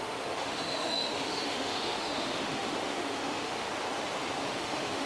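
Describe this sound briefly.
Steady outdoor background hiss.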